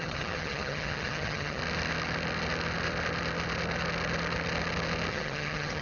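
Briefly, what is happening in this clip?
Motorbike engine running steadily while riding at road speed, under a constant rush of wind and road noise on the microphone.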